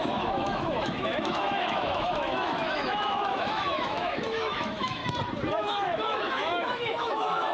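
Many voices shouting and calling over one another at a football match: supporters in the stand and players on the pitch during open play.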